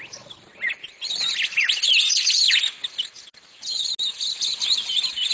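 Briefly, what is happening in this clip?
Birds chirping.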